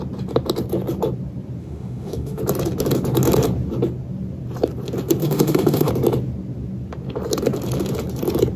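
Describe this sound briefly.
Fingertips scratching and flicking across the wooden pins of a bamboo hairbrush, making irregular bursts of small clicks and scratchy rustles.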